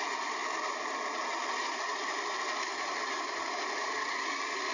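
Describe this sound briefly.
Drivetrain of an HG-P408 1/10-scale RC Humvee, a small electric motor and gears, running with a steady whir heard from inside the model's cab.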